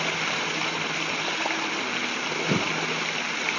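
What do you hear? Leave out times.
Water gushing from an open fire hydrant's side outlet and splashing onto the pavement: a steady rushing and splattering.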